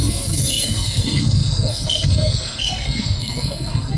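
Freight train of covered hopper cars rolling past, wheels rumbling on the rails in a rough rhythm, with short high squeaks recurring about every half second to a second.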